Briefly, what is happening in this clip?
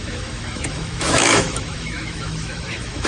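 Four short bursts of rapid mechanical clicking from a tool tightening fasteners.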